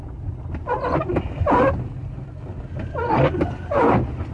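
The 2013 Chevrolet Impala's windshield wipers squeaking loudly across the wet windshield. Each pair of passes comes in quick succession, and there are two such pairs. A steady low engine and road rumble sounds inside the car cabin throughout.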